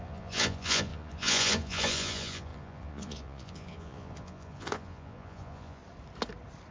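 Hand tools being handled: a few sharp metallic clicks and, near the start, a louder rattling clatter lasting about a second, like bits or sockets shifting in a case, over a steady low hum.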